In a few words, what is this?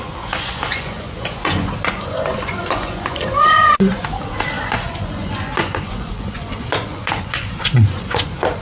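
cat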